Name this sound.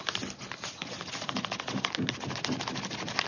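paper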